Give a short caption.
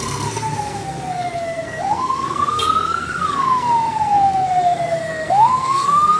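Fire truck siren wailing.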